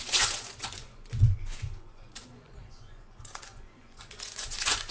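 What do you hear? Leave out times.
Foil wrappers of 2022 Bowman baseball card packs crinkling and tearing as they are ripped open by hand, in three spells. A few soft low knocks in between come from cards being set down on the table.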